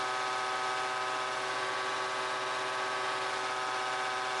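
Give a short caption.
Bosch diesel injection-pump test bench running a Bosch H-series eight-cylinder in-line injection pump, giving off a loud, steady machine whine made of many tones.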